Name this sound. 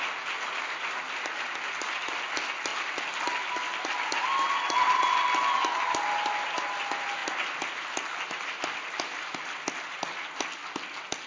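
applause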